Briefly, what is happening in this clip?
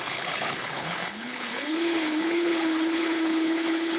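Vitamix blender running, blending water, sugar, ice and a whole lemon into lemonade.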